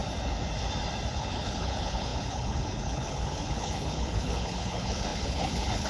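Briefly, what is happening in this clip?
Freight cars of a Florida East Coast Railway train rolling steadily across a trestle bridge: a continuous loud rolling noise of wheels on rail, heaviest in the low end.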